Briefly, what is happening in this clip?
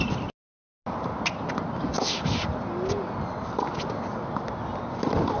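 Tennis ball being struck with a racket and bouncing on a hard court, a string of sharp hits and lighter taps.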